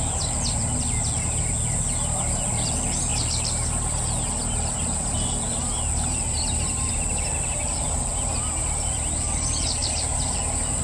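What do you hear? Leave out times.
Marsh ambience.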